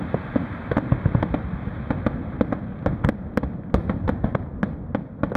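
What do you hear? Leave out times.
Aerial firework shells bursting in a dense barrage, many sharp bangs and crackles in quick succession over a continuous low rumble.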